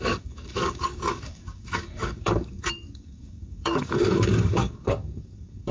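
Flat metal spatula scraping and tapping on a domed metal griddle as acorn flatbread cooks, a series of short strokes with one sharper click and a longer scrape about four seconds in.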